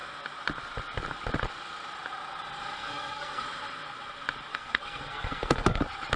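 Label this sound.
go-kart engine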